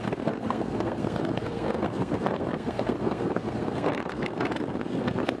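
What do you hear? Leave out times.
Steady wind noise on the microphone and water rushing along the hull of a small aluminium boat under way, with a faint, even motor hum beneath.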